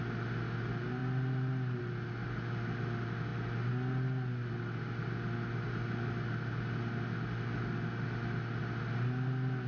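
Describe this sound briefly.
Electric motor and propeller of a Skyhunter FPV plane, heard from the onboard camera, running steadily over a rush of wind.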